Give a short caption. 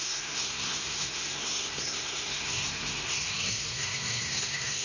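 Handheld electric angle grinder grinding down weld beads on a steel flat-bar frame: a steady, loud rasp of the disc on the metal over the motor's whine, whose pitch wavers slightly as the disc is pressed and eased.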